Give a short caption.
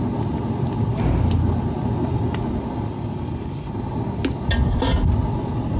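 Water pouring and splashing into an aluminium cooking pot of browned pigeon and tomato masala, a steady pour filling the pot. It is punctuated by a few sharp clinks of a metal slotted spatula against the pot.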